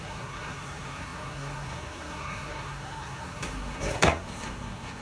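Metal lever handle and latch of a wooden door clicking sharply as the door is opened, with a few lighter clicks around it, over a steady low hum.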